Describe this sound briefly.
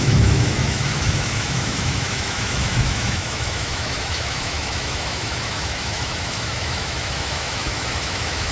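Heavy rain pouring steadily onto a wet paved driveway and roadside greenery, an even dense hiss of downpour.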